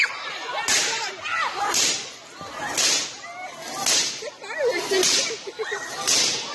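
Sparks from a giant twin-domed Van de Graaff generator striking a grounded metal target: a loud sharp crack about once a second, each with a brief hiss.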